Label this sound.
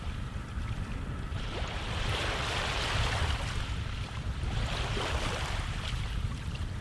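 ocean waves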